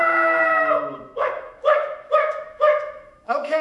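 A man's voice through a handheld megaphone, vocalizing without words: a long held note that slides down in pitch, then a run of short pitched yelps, about two a second.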